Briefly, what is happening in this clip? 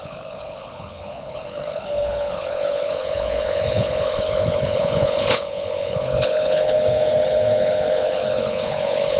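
Mollar HPW500 500-watt electric pressure washer running with a steady whine while its pump draws water.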